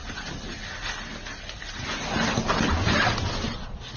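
Fabric rustling from a stroller's padded seat liner and harness straps being handled, with light taps. It grows louder about three seconds in, with one sharp tap.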